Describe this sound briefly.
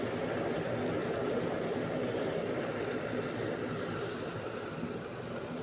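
Waste-motor-oil furnace running.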